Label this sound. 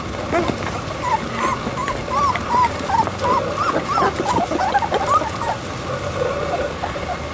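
puppy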